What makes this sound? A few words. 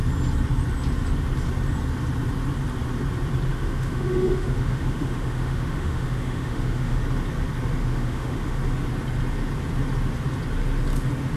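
car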